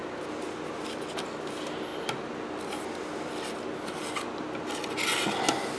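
Fingers rubbing and pressing toner-transfer paper down onto a circuit board, a soft dry scraping with a few small clicks and a louder brushing swish about five and a half seconds in. A faint steady low hum runs underneath.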